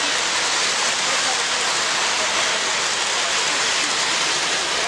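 O-gauge model freight train rolling past on the layout's track, its metal wheels on the rails making a steady rushing noise, with a crowd murmuring in the hall underneath.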